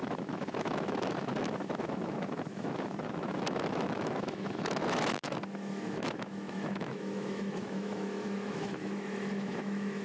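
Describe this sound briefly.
Motorboat engine running at speed, a steady engine note over the rush of water and wind buffeting the microphone.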